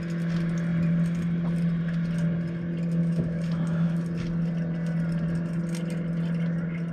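Boat engine idling with a steady low hum, with faint irregular clicks from a fishing reel being wound against a heavy fish.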